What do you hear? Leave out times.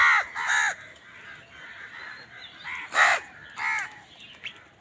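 House crows cawing.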